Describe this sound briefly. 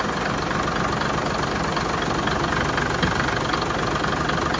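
Mitsubishi Fuso Super Great truck's diesel engine idling steadily.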